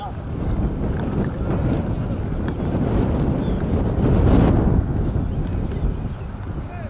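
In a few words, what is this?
wind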